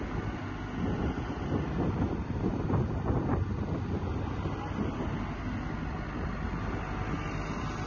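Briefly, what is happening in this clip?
Hyundai Robex 140LC-9A crawler excavator's diesel engine idling steadily, a low hum that does not change.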